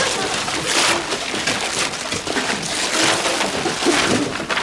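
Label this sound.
wrapping paper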